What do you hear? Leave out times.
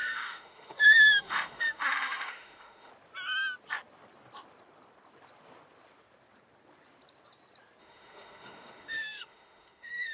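African penguins calling with donkey-like braying notes.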